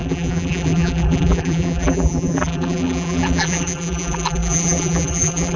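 Vehicle engines running and road traffic, a steady low rumble, with voices in the background. A thin high-pitched whine comes in a little past halfway and holds.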